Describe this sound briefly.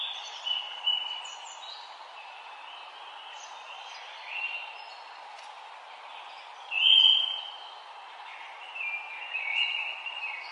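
Forest birds singing: many short chirping and warbling phrases from several birds, overlapping.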